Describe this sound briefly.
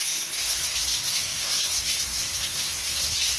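Heavy rain pouring down, with water streaming off a roof edge and splattering close by: a steady hiss full of constant drop patter.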